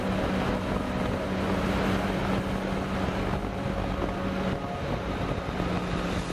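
Yamaha XSR motorcycle engine running steadily at cruising speed, with heavy wind noise on the microphone.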